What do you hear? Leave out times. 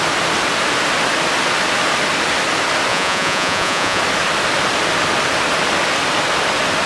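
Steady summer rain falling on leafy trees and a garden, an even rushing patter with no let-up.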